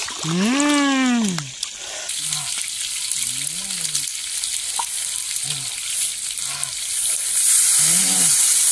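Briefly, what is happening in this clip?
Octopus and spice sauce sizzling in a pan over a wood fire.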